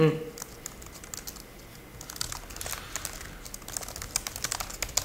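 Typing on a mechanical computer keyboard: a quick, irregular run of faint key clicks.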